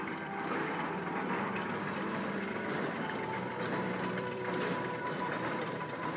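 Small engine running steadily, driving the water pump of a hand-turned pile-boring rig.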